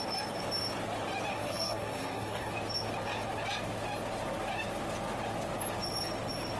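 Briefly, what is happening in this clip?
Caterpillar D8K crawler dozer driving, its turbocharged six-cylinder diesel running steadily under the clatter of its steel tracks, with brief high squeaks from the tracks now and then.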